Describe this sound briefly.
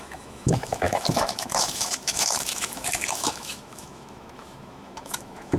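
Foil trading-card pack wrapper being torn open and crumpled by hand.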